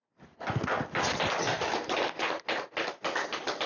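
An audience clapping hands, starting about half a second in as a dense run of many overlapping claps.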